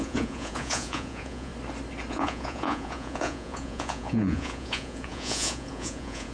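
A person chewing a mouthful of grilled pork belly, with wet mouth clicks and smacks, three sharp ones in quick succession around the middle. A short falling hum of enjoyment follows.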